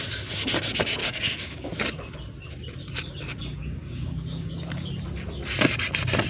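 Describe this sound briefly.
Sandpaper rubbed by hand along a thin iron rod, rapid irregular scratchy strokes, to strip off grime before the rod is polished with metal polish.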